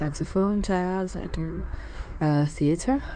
City Library, Hamm, Germany - My real name is Umulinga…
We are with the actor Carole Karemera from Kigali, Rwanda was recorded in Germany, in the city library of Hamm, the Heinrich-von-Kleist-Forum. Carole and her team of actors from the Ishyo Art Centre had come to town for a week as guests of the Helios Children Theatre and the “hellwach” (bright-awake) 6th International Theatre Festival for young audiences. Here Carole begins to tell her story… my real name is Umulinga…